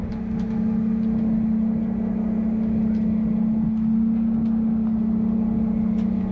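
Steady drone of a fishing boat's engine and deck machinery, one even low hum that does not change, over a constant hiss of running water and wind.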